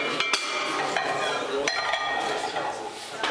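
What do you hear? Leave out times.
Cast-iron weight plates clanking against one another and against the barbell sleeves as loaders set up the bar, in a run of sharp ringing metal knocks. Voices murmur underneath.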